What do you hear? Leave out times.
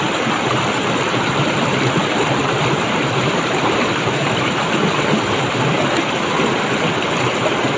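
Shallow stream rushing and splashing over rocks close by, below a small waterfall: a steady, loud rush of water.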